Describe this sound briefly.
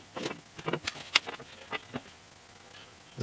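Metal parts being handled and fitted on a cast-iron Delta jointer during assembly: a quick run of sharp clicks and light knocks, a short lull.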